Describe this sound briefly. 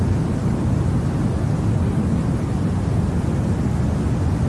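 Steady, deep white noise for sleep, with most of its weight in the low end and no change or break.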